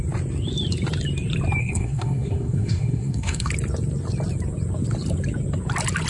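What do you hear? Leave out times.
Shallow muddy water sloshing and trickling, with scattered small splashes, as hands feel through it for freshwater clams.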